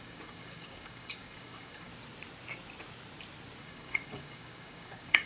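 Close-miked chewing of soft cooked ackee, with small wet mouth clicks scattered through and one sharper click near the end.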